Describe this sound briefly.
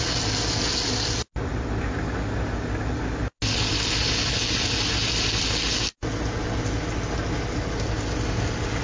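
Food sizzling and frying in a hot pan, a steady hiss, in short clips joined by abrupt cuts.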